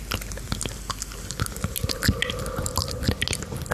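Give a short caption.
Unintelligible ASMR whispering close to the microphones, made up mostly of many quick, irregular mouth clicks and lip sounds.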